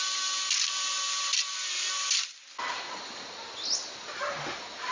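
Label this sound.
knocking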